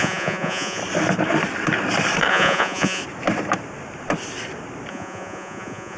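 Sewer inspection camera head knocking and scraping against the pipe as it is pulled back out through the cleanout: a run of sharp knocks, the loudest about four seconds in, over a steady hiss.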